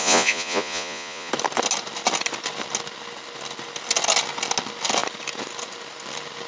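Hand wire strippers biting into and pulling insulation off the ends of fixture wires: a series of irregular small clicks and short scrapes.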